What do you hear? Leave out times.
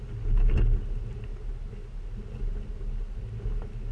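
Stock 2006 Jeep Wrangler TJ driving over rutted, dried mud, heard from a camera mounted by its front wheel: a steady low rumble broken by knocks as the tyres and suspension go over ruts.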